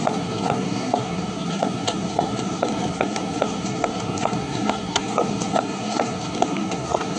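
Chow chow dog lapping water in quick, regular laps, about two a second.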